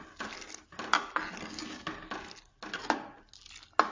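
Steel ladle stirring milk tea in a steel saucepan, scraping and clinking against the pot in irregular strokes, with the loudest clink about four seconds in.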